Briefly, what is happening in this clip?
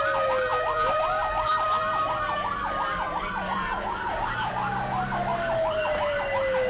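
Fire engine sirens sounding continuously from inside a responding fire truck's cab.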